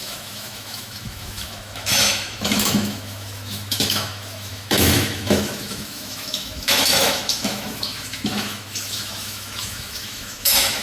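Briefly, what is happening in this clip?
Water running from a kitchen tap into a stainless steel sink during dishwashing, with ceramic bowls and plates clattering several times.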